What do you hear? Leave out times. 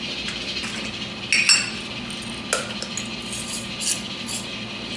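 Cooking-pot preparation sounds.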